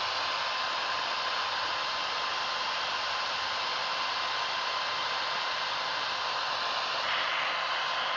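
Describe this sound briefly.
Electric drill running steadily at speed, driving a water-cooled sharpening stone, a constant motor whine with a thin steady tone.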